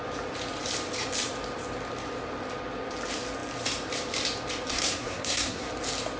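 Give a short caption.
Kitchen scissors snipping cabbage leaves, a string of short, irregular cuts, over a steady faint hum.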